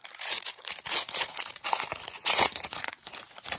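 A Disney Lorcana booster pack's wrapper being torn open by hand and crinkled: a dense run of crackling and rustling that stops just before the end.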